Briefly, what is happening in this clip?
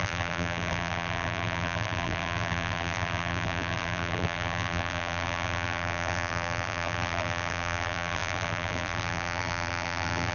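Two farm tractors' diesel engines, a New Holland 3630 and a Swaraj 960 FE, running hard together as they tow a heavily loaded sugarcane trailer out of the field.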